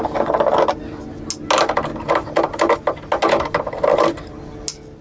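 Sharp plastic clicks, taps and knocks from hands and a screwdriver working on the casing of a Canon MG2440 Pixma inkjet printer during disassembly, with a short scraping rub near the start.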